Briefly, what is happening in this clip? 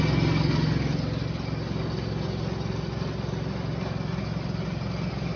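Diesel engine of a Demag DF 65C tracked asphalt paver running steadily.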